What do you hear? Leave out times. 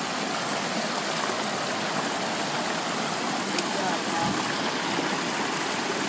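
Shallow river water rushing steadily over its bed.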